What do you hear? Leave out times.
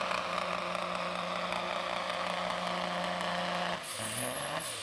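Freightliner semi truck's diesel engine running hard at steady high revs under full load while pulling a sled.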